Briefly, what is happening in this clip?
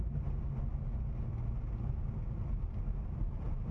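HSV V8 heard from inside the cabin at full throttle.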